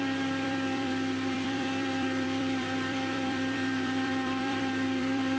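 Electric countertop jug blender running steadily, blending a liquid mixture of egg, sugar and oil, its motor giving an even, unchanging whine.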